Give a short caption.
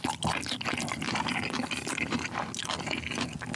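Close-miked eating sounds: wet chewing and mouth noises of a person eating beef tartare bibimbap.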